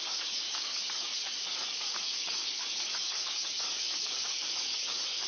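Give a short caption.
A chorus of cicadas singing in a dense, steady, high-pitched drone.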